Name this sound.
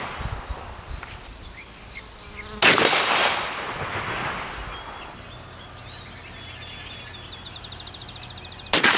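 shotgun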